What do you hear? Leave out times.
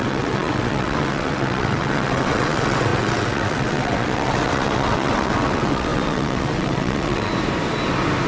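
Street traffic passing on a wet road: cars and motorbikes making a continuous wash of engine and tyre noise that swells and eases as vehicles go by.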